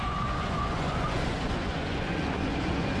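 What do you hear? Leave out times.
Kart engine heard onboard at speed under heavy wind noise on the microphone.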